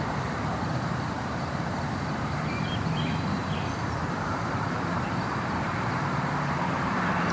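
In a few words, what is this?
outdoor ambience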